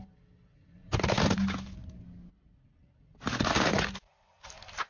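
A car tyre rolling over and crushing plastic toys and other objects: four separate bursts of cracking and crunching, each starting and cutting off suddenly. Plastic snaps and shatters under the wheel's weight.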